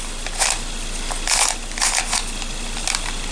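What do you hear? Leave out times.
Plastic face-turning octahedron puzzle being turned by hand: quick clicks and rattles of its layers snapping round, in short irregular runs with brief pauses between.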